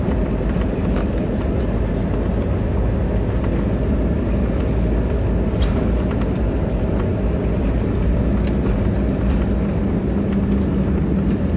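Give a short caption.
Airbus A320-family airliner's twin jet engines at takeoff thrust heard from inside the cabin during the takeoff roll: a steady loud rumble with a faint whine over it and a few light rattles.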